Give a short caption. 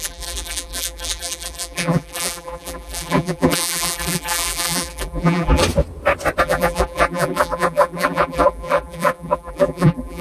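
Home kitchen prep sounds.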